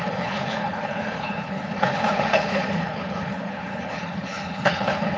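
Double-stack intermodal freight train rolling past, its container well cars making a steady low rumble on the rails, with a few short bursts of wheel clatter.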